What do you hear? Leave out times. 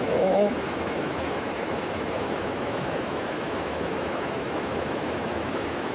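Steady rush of a stream's inflow pouring into a rock pool, an even hiss of falling and splashing water.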